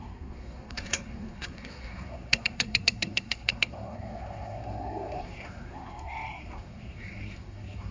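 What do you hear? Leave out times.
Backyard chickens clucking and squawking in short gliding calls, with two bursts of rapid clicking and a steady low hum underneath.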